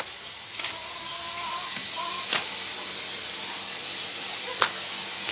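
Steady hiss of running water, with a few sharp clicks and a brief thin wavering tone about a second in.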